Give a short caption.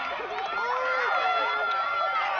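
Many high-pitched girls' voices calling and shouting over one another, no single word standing out.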